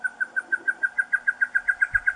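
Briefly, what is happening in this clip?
Female great antshrike (Taraba major) singing.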